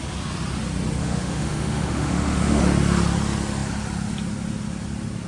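A motor vehicle driving past, its engine hum swelling to a peak about two and a half seconds in and then fading away.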